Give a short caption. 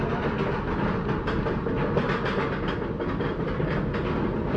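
Chain lift of a B&M floorless roller coaster hauling the train up the lift hill, a steady loud rattle with many sharp clicks running through it.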